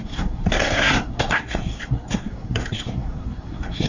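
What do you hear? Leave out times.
Sheet of construction paper being cut with scissors and handled.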